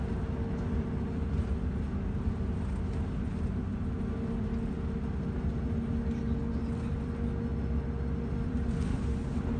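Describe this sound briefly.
Steady low rumble of engine and road noise heard from inside a moving road vehicle, with a constant engine hum.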